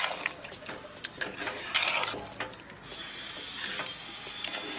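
A metal ladle stirring raw chicken through a thick yogurt marinade in a large aluminium pot, with scrapes and clinks against the pot's side, most of them in the first couple of seconds. From about three seconds in, a steady hiss of noise from building work nearby sits underneath.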